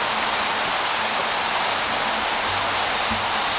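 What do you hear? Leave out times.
Steady chorus of insects, a constant high-pitched buzz over a soft background hiss.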